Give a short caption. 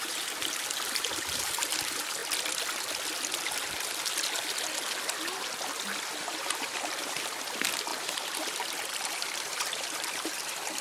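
Shallow creek running and trickling over stones, a steady babble of water.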